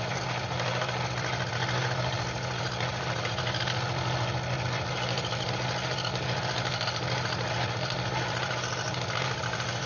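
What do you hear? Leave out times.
Scroll saw running steadily, its fine reciprocating blade cutting interior fretwork in thin wood.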